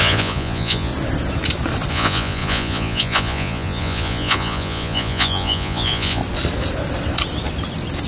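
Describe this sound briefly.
Steady high-pitched chirring of an insect chorus, crickets or cicadas.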